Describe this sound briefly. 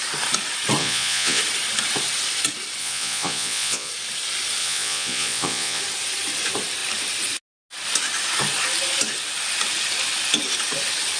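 Broiler chicken pieces sizzling in hot oil in a wok while a metal spatula stirs and tosses them, scraping and knocking against the pan with a steady hiss underneath.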